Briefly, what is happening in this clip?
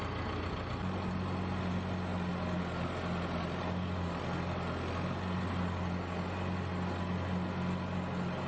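Loader tractor's engine running steadily.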